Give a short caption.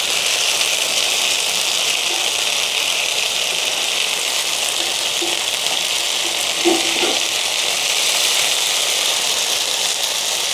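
Marinated chicken pieces sizzling steadily in hot oil in a cast iron skillet as they sear. A few light knocks of metal tongs against the pan come as the pieces are turned.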